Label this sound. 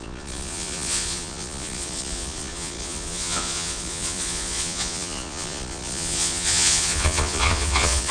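stick blender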